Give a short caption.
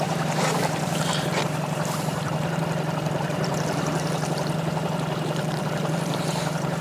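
Small boat's motor running steadily.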